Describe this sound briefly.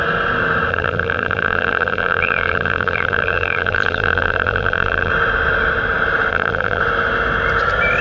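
Hydraulic pump of a 1:15-scale RC Hitachi ZX135US excavator running with a steady whine while the model works its boom and tracks off a trailer.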